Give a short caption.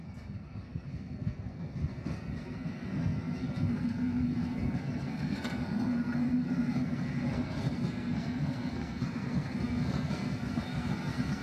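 ŽCG series 412 electric multiple unit passing close by, its wheels rumbling on the rails.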